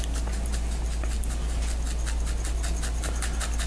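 Garlic powder being shaken out of a small spice jar: a run of light, quick ticks, irregular at first, then about five a second.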